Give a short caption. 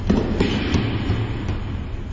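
Steady low rumble of a large indoor tennis hall.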